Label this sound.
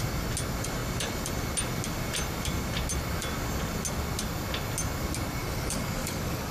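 ticking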